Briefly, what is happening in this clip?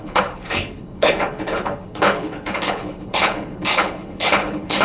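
Hand ratchet and socket clicking in quick, uneven runs as mounting screws are driven into speed clips on the shredder's metal housing.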